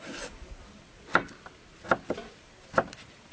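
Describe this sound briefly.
Chef's knife slicing button mushrooms on a wooden cutting board.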